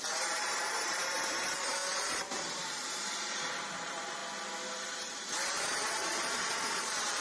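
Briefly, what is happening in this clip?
A 100-amp CNC plasma cutter's torch cutting holes in a steel tube.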